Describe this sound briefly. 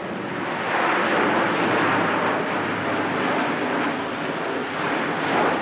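Airbus A400M's four TP400-D6 turboprop engines and eight-bladed propellers running loudly as the airlifter flies overhead, the sound swelling and fading.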